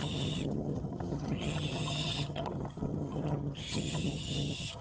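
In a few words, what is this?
eaglet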